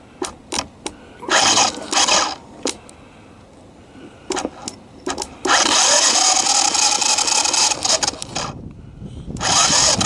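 A Honda ATC200M engine being cranked over on the bench, in a short burst about two seconds in and a longer run of about three seconds from about six seconds in, then again near the end, with sharp clicks in between. This is a spark check: the plug is grounded on the case and fired by an external CDI ignition.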